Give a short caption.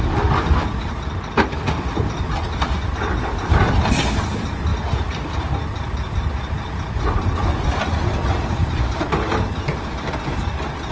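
Heavy diesel engines of a FAW tipper truck and a Shantui SE340 excavator running steadily, with a few louder scrapes and knocks as the excavator bucket scrapes rain-wet soil stuck in the raised tipper body.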